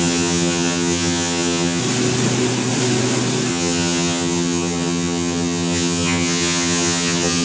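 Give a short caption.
EPE foam laminating machine running: a loud, even machine hum with a constant hiss over it.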